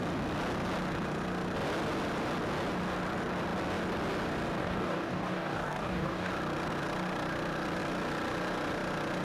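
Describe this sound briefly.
Racing lawn mower engine running hard at high revs, very loud and close, its pitch holding nearly steady with slight dips and rises through the laps.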